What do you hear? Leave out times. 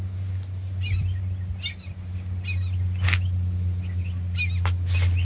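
Small birds chirping on and off, in short high calls, over a steady low hum, with a few sharp clicks scattered through.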